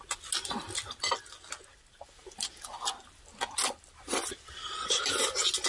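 Metal spoon and fork clicking and scraping on ceramic plates during a meal, with chewing and mouth sounds in between; irregular sharp clicks, busier near the end.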